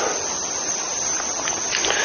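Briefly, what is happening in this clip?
A steady, high-pitched chorus of insects such as crickets runs throughout.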